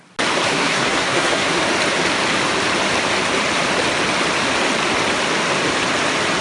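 Rushing mountain stream running over rocks in a shallow riffle: a steady, loud rush of water that starts suddenly just under half a second in.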